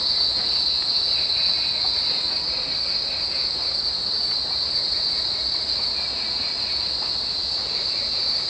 綠屋民宿, 埔里鎮桃米里 - Cicadas cry
In the morning, Birds singing, Cicadas cry, Frog calls, Rainy Day
Zoom H2n MS+XY
Nantou County, Taiwan, 27 August 2015, 06:12